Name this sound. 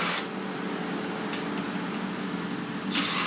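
power drill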